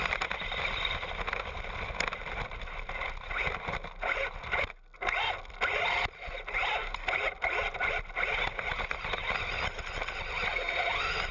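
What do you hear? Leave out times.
Onboard sound of a Traxxas Bandit RC buggy with a brushless motor running flat out over dirt and gravel: a loud, continuous rush and rattle of motor, drivetrain and tyres on the ground, broken by many small knocks from bumps.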